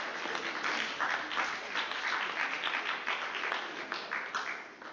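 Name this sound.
audience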